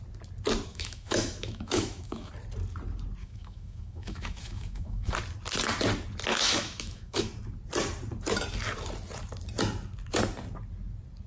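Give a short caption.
Thick pink slime being stretched, squeezed and pressed by hand, making irregular sticky pops and crackles.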